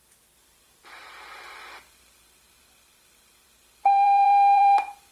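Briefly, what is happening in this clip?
Icom IC-R8500 scanning receiver in FM mode.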